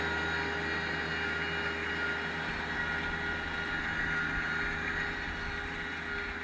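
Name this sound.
tractor engine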